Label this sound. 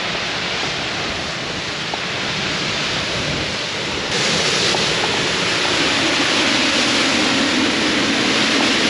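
waterfall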